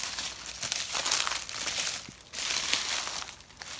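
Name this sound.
footsteps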